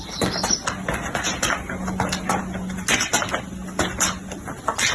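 Light, irregular taps and scuffs of sneaker soles on asphalt as feet shift quickly, with one sharper tap about five seconds in.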